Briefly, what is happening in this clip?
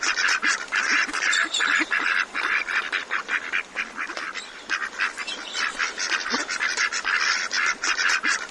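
A large flock of ducks calling without pause, a dense, rapid chatter of short calls.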